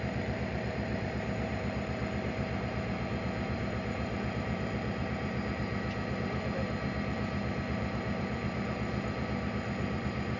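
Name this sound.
train engine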